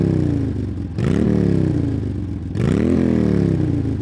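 A pulsing, engine-like whine revved three times, each rev jumping up quickly and sinking back over about a second, about a second and a half apart, over a steady low hum.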